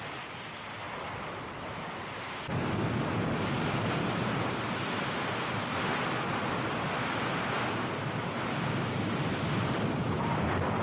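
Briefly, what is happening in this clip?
Rushing sea water and wind, a steady noise with no clear pitch, like a hull cutting through waves.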